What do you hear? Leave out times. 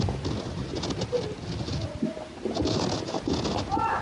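Close-up eating sounds: chewing with wet mouth clicks and smacks while eating chicken and rice by hand.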